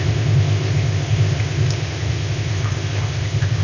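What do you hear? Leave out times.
Above-ground pool filter pump running at full speed, a steady low hum, drawing suction through the vacuum plate over the skimmer basket.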